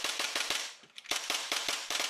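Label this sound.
airsoft pistol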